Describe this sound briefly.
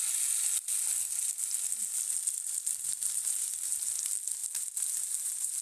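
Chicken kabab patties sizzling as they shallow-fry in hot oil in a pan.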